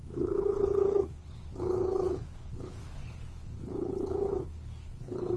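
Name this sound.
cat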